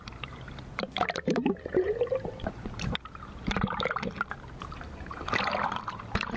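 Sea water splashing and sloshing in irregular bursts at a small fishing boat, with a few sharp knocks in between.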